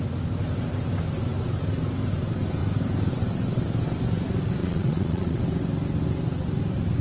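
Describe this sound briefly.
Steady low rumble of an engine running, like a motor vehicle idling nearby.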